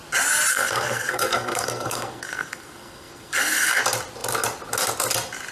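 Hobby servo whirring briefly as it swings the ladder of a tumbling-block ladder toy, followed by a run of quick clacks as the block tumbles down the rungs. The cycle happens twice, about three seconds apart.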